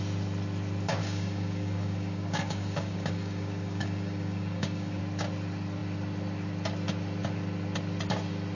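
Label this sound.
microwave popcorn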